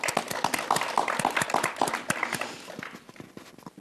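A small audience applauding briefly with sparse, distinct handclaps that die away after about two to three seconds.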